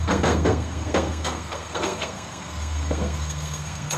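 A run of irregular metal knocks and clanks as a finger wheel and its shaft are worked on in a corn picker's husking bed, most of them in the first half, with one sharp click near the end, over a steady low hum.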